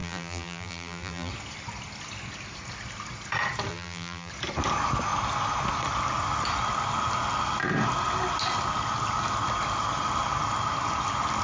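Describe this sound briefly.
A pan of lamb, cabbage and potato stew boiling hard.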